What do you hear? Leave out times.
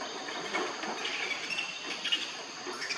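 Outdoor ambience with a steady high insect drone. Over it run irregular rustles and scratches and short high squeaks from macaques.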